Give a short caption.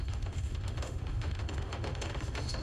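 Steel trawl chains rattling and clinking as they run out over the boat's rail while the trawl is set, with many irregular sharp clinks. Under them, the steady low rumble of the trawler's engine.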